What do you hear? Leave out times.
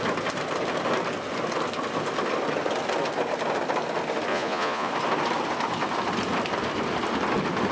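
Hailstorm: hail and heavy rain pelting down outside, a steady dense hiss full of fine ticks from stones striking hard surfaces.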